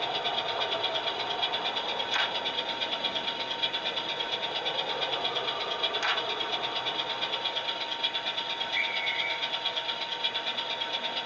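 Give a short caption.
Loksound DCC sound decoder in an OO gauge Class 308 EMU model playing the unit's standing sound through the model's small speaker.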